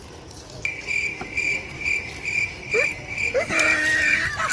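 An insect trilling steadily at a high pitch, starting about a second in. Brief voice sounds come in near the end.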